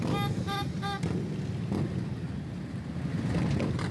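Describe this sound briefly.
Harley-Davidson motorcycles' V-twin engines rumbling as a group rides alongside in traffic.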